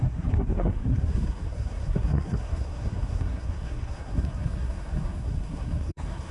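Wind buffeting the microphone of a camera on a moving road bike, a gusty low rumble mixed with tyre noise on the road. The sound cuts out for an instant near the end.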